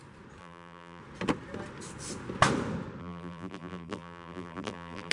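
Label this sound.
gunshot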